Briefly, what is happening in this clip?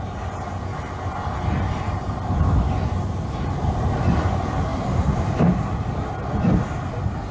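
A train running past.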